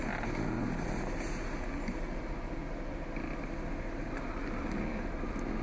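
Low steady rumble and hiss inside a vehicle cabin, with a few faint rustles and clicks near the start.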